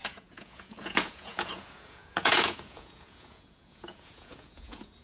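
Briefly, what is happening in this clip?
Cutlery and crockery clinking on a tray: a scatter of small sharp clicks of a spoon and fork against a plate.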